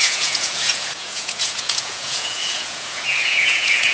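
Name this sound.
birds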